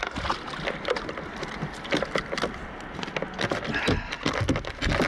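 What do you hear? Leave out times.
A snoek thrashing as it is hauled up by the leader beside a Stealth Fusion 480 fishing kayak: many irregular knocks and slaps against the hull and splashes in the water, over a steady low noise.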